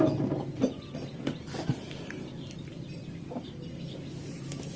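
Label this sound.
plastic handling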